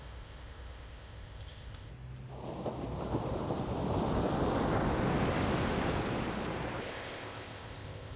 后沃村, Beigan Township - Sound of the waves
Sound of the waves, Very hot weather
Zoom H6 XY